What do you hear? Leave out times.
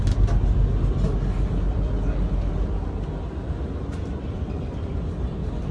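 Houseboat engine running as the boat cruises.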